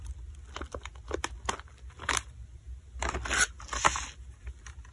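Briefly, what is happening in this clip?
Plastic snack wrappers crinkling and rustling as they are handled, in irregular bursts.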